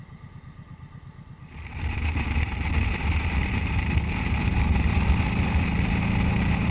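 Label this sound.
motorcycle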